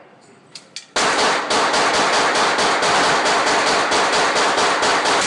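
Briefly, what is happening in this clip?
AR-15 rifle fired in an indoor range, echoing off the walls: a single shot.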